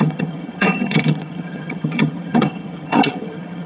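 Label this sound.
ratchet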